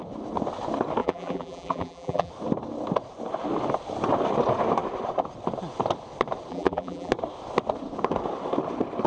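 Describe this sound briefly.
Alpine slide sled running fast down a concrete track: a steady rumble broken by many sharp clicks and knocks.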